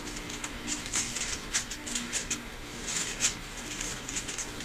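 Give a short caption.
Light clicks and rustles of a plastic 3x3 speedcube being handled and turned over in the hands.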